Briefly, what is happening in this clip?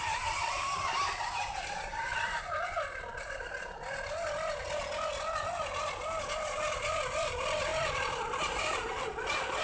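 Radio-controlled scale truck's electric motor and gear drive whining, the pitch rising and falling as it drives through mud.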